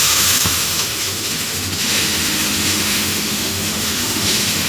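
Small portions of vegetable batter sizzling in hot oil on a seasoned cast-iron tawa: a steady frying hiss, a little louder in the first second.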